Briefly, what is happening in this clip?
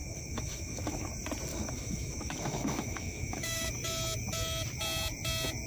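Night insects trilling steadily, with a few soft knocks.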